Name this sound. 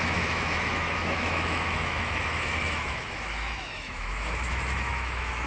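dump truck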